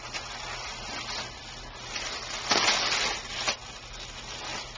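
Blue tissue-paper wrapping rustling and crinkling as it is pulled open by hand, loudest for about a second around three seconds in.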